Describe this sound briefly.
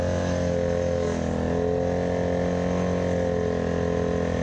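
Honda Foreman Rubicon 500 ATV engine running at a steady pitch while riding.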